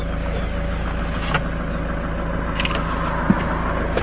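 Toyota Land Cruiser's 3.0-litre D-4D diesel engine idling, heard from inside the cabin as a steady hum, with a couple of faint light clicks.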